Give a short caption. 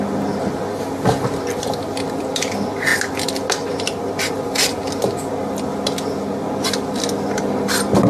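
Potato peeler scraping the skin off a potato in many short, irregular strokes.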